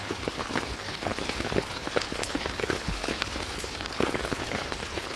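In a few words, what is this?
rain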